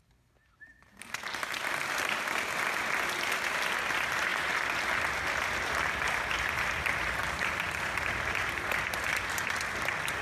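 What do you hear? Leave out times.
A brief hush after the final notes of a string orchestra.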